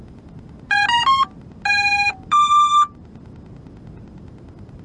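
Racing quadcopter's ESCs sounding their startup tones through the motors: three short rising beeps, then a longer low beep and a longer higher beep. This is the power-up and armed-signal sequence that tells the pilot the speed controllers are ready. A steady background rush runs underneath.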